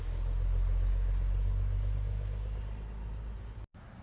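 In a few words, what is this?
semi truck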